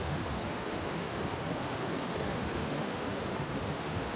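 Steady rushing noise of flowing water, like a mountain stream or small waterfall, even and unbroken.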